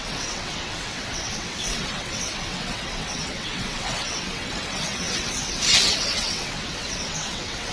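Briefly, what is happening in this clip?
Forest ambience: birds calling over a steady background hiss, with a few short sharp snaps or rustles.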